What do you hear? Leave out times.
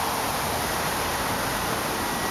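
Steady outdoor background noise.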